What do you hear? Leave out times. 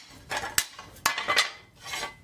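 Hammer blows on steel from a tractor's disc plough, held on a cylindrical steel anvil.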